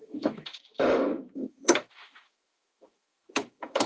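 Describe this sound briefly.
Small magnetic balls clicking and clattering as magnet-ball sections are snapped onto a magnetic-ball model: several sharp clicks, with short rattling clatters of the balls in between.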